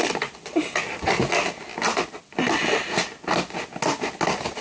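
Handling of a Monster High doll box: irregular clicks, crackles and rustles of its cardboard and plastic packaging.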